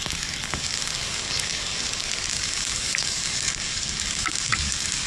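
Small wood campfire crackling, with a scatter of sharp pops, most of them between about two and a half and four and a half seconds in, over a steady hiss from a pan of tomato sauce and eggs sizzling on the flames.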